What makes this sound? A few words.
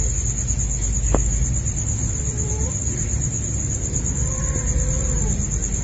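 cat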